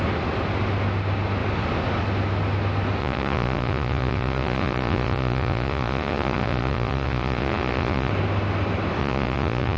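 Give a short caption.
Diesel engine of a Class 43 HST power car running at idle.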